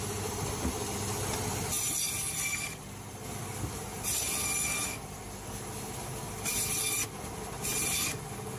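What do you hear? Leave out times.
Meat bandsaw running with a steady motor hum.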